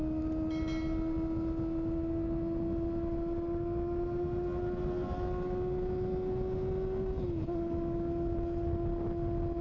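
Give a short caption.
Kawasaki ZX-25R's 250 cc inline-four running steadily at high revs through an SC Project titanium exhaust while cruising at highway speed, a continuous buzzing drone over wind and road noise.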